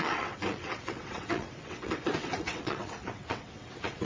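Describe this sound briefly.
A thin formed PETG plastic sheet being handled in its wooden clamping frame: scattered clicks and knocks.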